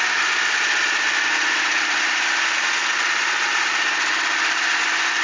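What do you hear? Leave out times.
Homemade wooden band saw mill running steadily as its blade cuts through a large hard maple log.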